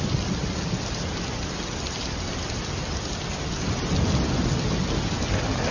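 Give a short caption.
Steady rain with rolling thunder.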